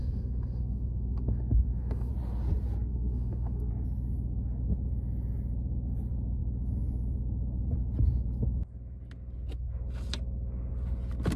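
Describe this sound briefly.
Steady low hum of a car's idling engine and heater fan heard inside the cabin, with scattered clicks, knocks and rustles of things being handled.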